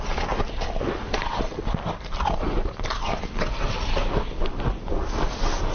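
Close-miked crunching as soft freezer frost is bitten and chewed, a dense run of small crackling clicks, with gloved hands scooping into the heap of frost.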